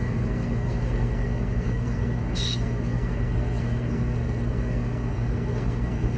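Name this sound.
hum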